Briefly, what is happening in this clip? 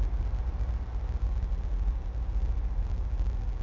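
Car cruising steadily along a paved highway, heard from inside the cabin: a continuous low engine and road rumble with no gear changes or other events.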